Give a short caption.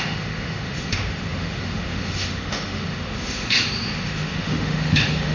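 Scattered metallic clinks and knocks of hand tools on motorcycle parts during dismantling, over a steady low hum.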